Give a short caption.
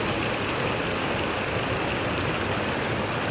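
Flowing water rushing steadily.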